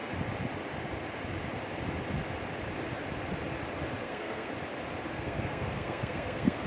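Wind buffeting the microphone: a steady rushing noise with irregular low gusts, the strongest about six and a half seconds in.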